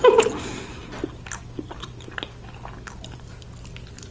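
Close-up crunching bites and chewing of a fried, breaded chicken wing: many small, irregular crackles. There is a brief vocal sound just after the start.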